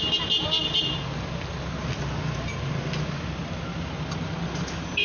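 Backhoe loader's diesel engine running steadily while it carries a loaded front bucket. A shrill high-pitched toot sounds over it for about the first second and a half, and again briefly near the end.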